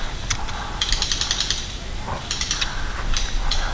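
Bursts of fast, light clicking and rattling from an airsoft rifle and gear as it is handled, with footsteps on dry forest floor.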